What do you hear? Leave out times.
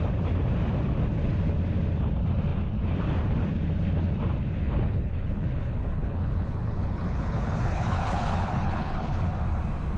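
Steady road rumble and wind noise from a moving car.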